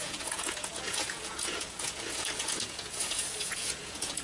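Plastic snack wrapper of a chocolate Pocky packet crinkling and crackling in irregular sharp ticks as sticks are handled and pulled from it.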